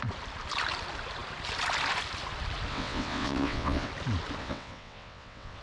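Water splashing and sloshing in a few short bursts, over a steady low rumble.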